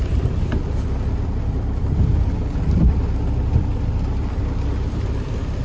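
Heavy rain and wind buffeting the microphone: a low, uneven rumble with a stronger gust about three seconds in.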